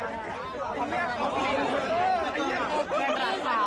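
Chatter of many students talking in Thai at once, several voices overlapping close by.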